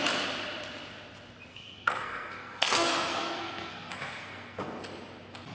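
Celluloid-type table tennis ball clicking off bats, table or floor, each knock echoing in a large hall: two quick knocks at the start, then single sharp ones about two, three and five seconds in.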